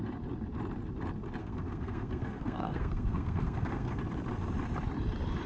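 Steady low rumble of wind buffeting the microphone and road noise from an open vehicle riding along a street.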